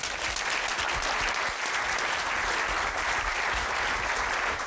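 Audience applauding, many hands clapping steadily at moderate level.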